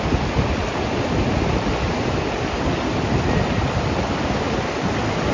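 Mountain river rushing steadily over stones and shallow rapids.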